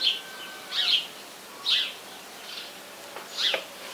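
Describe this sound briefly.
Swallows chirping.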